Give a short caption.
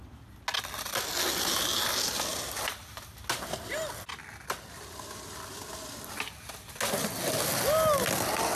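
Skateboard wheels rolling on concrete, broken by several sharp clacks of the board popping, striking a ledge and landing.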